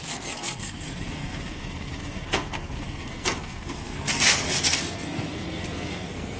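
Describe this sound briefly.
Hand chain hoist clicking and rattling in several spells as its hand chain is pulled to move a heavy truck axle housing, over a small engine running at a steady low drone.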